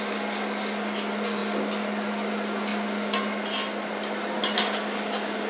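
Metal spatulas striking and scraping on a steel teppanyaki griddle in irregular sharp clicks, over food sizzling and a steady low hum.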